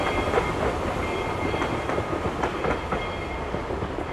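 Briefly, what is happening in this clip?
Two-foot narrow-gauge boxcars and a wooden passenger coach rolling past, their wheels clicking in a quick clatter over the rail joints.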